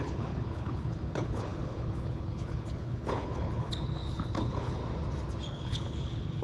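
Tennis ball knocked back and forth in an indoor rally: about five sharp racket strikes and court bounces a second or two apart, over a steady hall hum. Two short high squeaks a little past the middle, from sneakers on the hard court.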